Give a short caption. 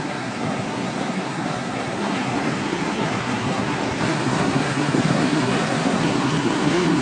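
Steady rushing and roaring of a rocky brook's cascades, white water tumbling over stones. The level steps up and down abruptly several times.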